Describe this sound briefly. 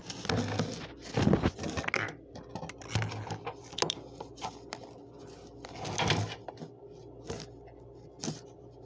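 Cake batter being stirred in a mixing vessel: irregular scraping and knocking of the utensil against the container.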